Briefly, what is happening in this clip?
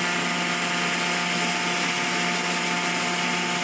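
A steady machine hum holding one unchanging pitch.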